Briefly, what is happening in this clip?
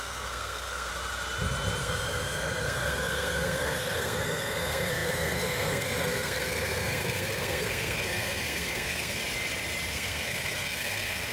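Lancair's 750 hp turboprop engine starting up.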